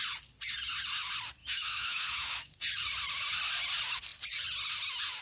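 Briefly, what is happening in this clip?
Greater coucal chicks hissing in the nest.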